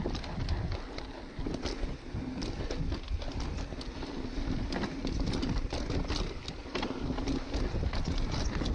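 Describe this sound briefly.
Mountain bike ridden fast over rocky bedrock trail: a steady rush of wind on the microphone, with constant knocks and rattles from the tyres and bike over the rock.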